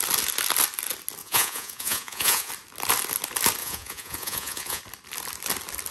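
Plastic packaging crinkling as it is handled, a dense run of crackles with sharper spikes throughout.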